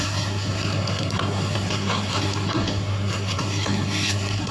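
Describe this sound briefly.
Scattered small clicks and taps of hands handling the plastic bike computer mount on a road bike's handlebars, over a steady low hum.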